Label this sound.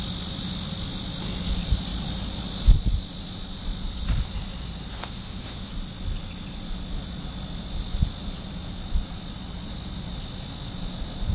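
crossing bell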